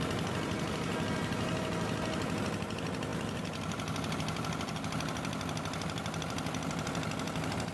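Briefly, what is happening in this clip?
Engine-driven water pump sets running steadily with a fast, even chugging, pumping floodwater out through hoses.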